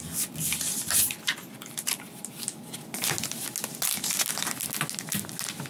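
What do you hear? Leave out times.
A foil Pokémon booster pack crinkling and crackling as it is handled and worked open.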